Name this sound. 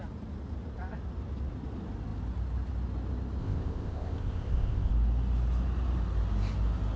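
traffic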